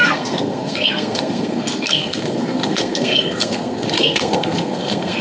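A bird giving short chirps about once a second, over a low rustling background, with a few sharp clicks.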